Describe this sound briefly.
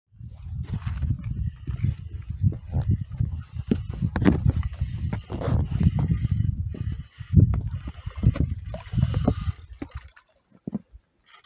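Shallow lake water sloshing and lapping among shoreline rocks around a trout in the shallows.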